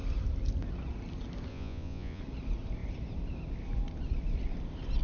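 Steady low outdoor rumble of wind and water noise on the microphone, rising and falling, with a few faint, short, wavering high chirps about halfway through and again near the end.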